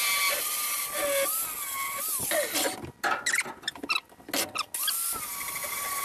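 An angle grinder whining faintly as it grinds 2-inch steel box tubing, its pitch wavering under load; about two and a half seconds in it winds down with a falling pitch. A few short knocks and clatters follow as the tube is handled, then the grinder spins back up with a rising whine near the end and grinds on.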